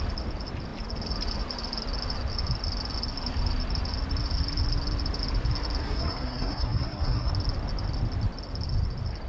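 Wind buffeting the microphone on an open sea wall with the wash of choppy sea, rising and falling in gusts, with a steady high-pitched hiss above it.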